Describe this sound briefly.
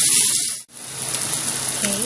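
Chopped onion sizzling steadily in hot oil in a frying pan, stirred now and then with a spatula.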